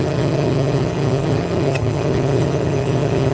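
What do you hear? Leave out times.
Craftsman variable-speed bench grinder running with a steady hum.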